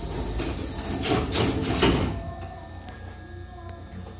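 Hankyu train's double sliding doors closing, with a rush of noise that ends in a sharp knock as the door leaves meet about two seconds in, followed by a low hum and a few light clicks.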